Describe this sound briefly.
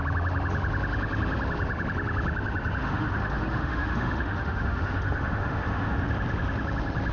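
Police motorcycle siren sounding a rapid, pulsing high-pitched warble without a break, over the low steady run of the motorcycle's engine at speed.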